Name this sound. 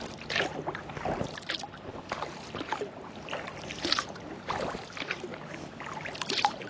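kayak paddle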